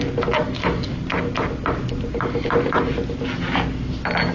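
The edge of a metal spoon scraping along a salmon frame's rib bones to get the leftover flesh from between them. It makes a series of sharp, irregular clicks, several a second, as the spoon catches on each bone.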